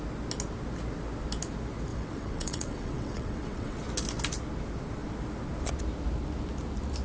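Scattered clicks of a computer mouse, some coming in quick pairs or small clusters, at irregular intervals about a second apart, over a faint low hum.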